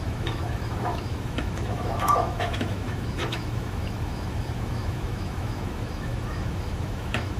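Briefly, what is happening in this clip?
Scattered light clicks and taps of small metal transmission valve-body parts being handled on a workbench.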